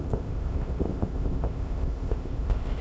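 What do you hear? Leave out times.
A 125cc motorcycle riding slowly, its engine a low rumble under wind buffeting the microphone, with irregular light knocks from the loose timber deck boards flexing under the wheels.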